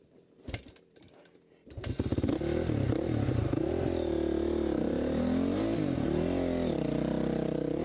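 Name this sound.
dirt bike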